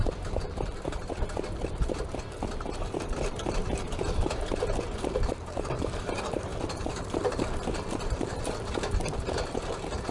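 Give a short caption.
Hoofbeats of a harness horse moving on a dirt track, a quick, uneven run of knocks, with the sulky it pulls rattling along behind.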